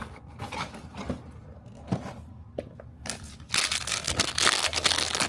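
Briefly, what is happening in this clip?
Light handling rustles and clicks.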